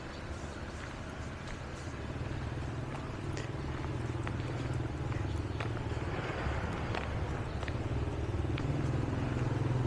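A motorbike engine running steadily, a low hum that grows gradually louder.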